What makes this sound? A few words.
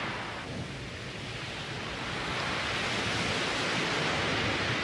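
storm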